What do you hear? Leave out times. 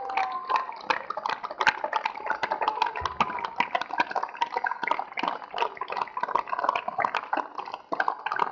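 Large crowd applauding, long and unbroken.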